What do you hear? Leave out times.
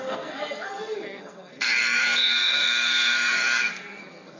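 Spectators shouting in a large gym.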